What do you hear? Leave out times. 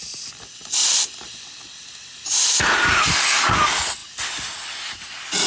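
Compressed air hissing from an air compressor's blow-gun nozzle at an inflatable pool's air valve: two short bursts.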